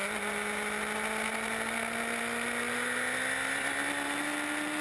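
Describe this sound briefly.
Racing motorcycle engine heard from on board at high speed, its revs climbing and falling smoothly as the rider rolls off and back on the throttle through corners.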